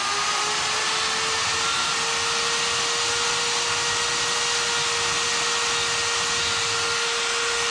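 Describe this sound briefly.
Electric die grinder with a carbide burr running, deburring the fly-cut valve reliefs on an aluminum piston.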